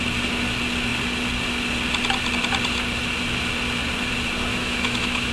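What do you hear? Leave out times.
A spoon clinking lightly against a saucepan and a plate while sauce is ladled out.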